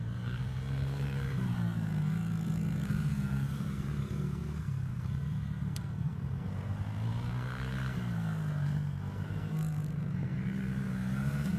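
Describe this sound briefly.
Small youth dirt bike engine revving up and down over and over as it is ridden around the track, its pitch rising and falling.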